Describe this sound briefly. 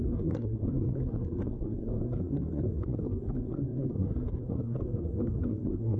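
Lego train running along plastic Lego track, heard from a camera riding on the locomotive: a steady rumble of motor and wheels with frequent sharp clicks.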